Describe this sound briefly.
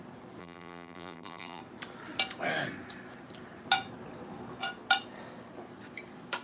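Scattered clinks and taps of forks on plates and a glass bowl as two people eat.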